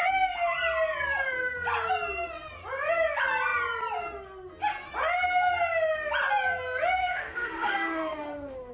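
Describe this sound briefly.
A yellow Labrador and a brown poodle howling together with a man howling along.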